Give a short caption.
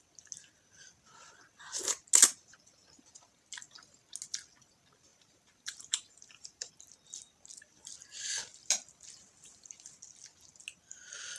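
Close-miked eating of spicy Buldak fried noodles: irregular wet chewing and mouth noises, with a few sharp clicks of wooden chopsticks against a ceramic bowl.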